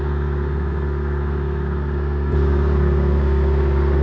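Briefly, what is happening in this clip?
Old P&H hydraulic excavator's diesel engine running steadily while the bucket works at an uprooted tree's root ball. Its pitch dips and recovers a couple of times as the hydraulics take load, with a few sharp clatters.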